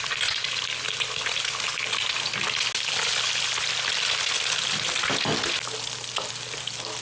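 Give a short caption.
Egg and rice frying in hot oil in a nonstick wok, sizzling, with a wooden spatula scraping and tapping the pan as it stirs.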